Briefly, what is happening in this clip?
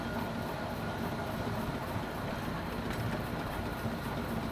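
Romulus-type miniature steam locomotive running with its passenger train, heard from on board: a steady, dense running noise of wheels on the rails along with the working engine.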